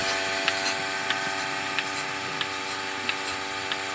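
Single-bucket milking machine at work: its vacuum pump runs with a steady hum while the pulsator clicks evenly, about three clicks every two seconds.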